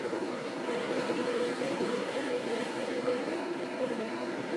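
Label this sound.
lathe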